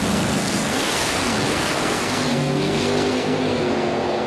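Two drag race cars' engines revving hard on the start line, then launching and accelerating down the strip, the engine pitch climbing in steps as they pull away.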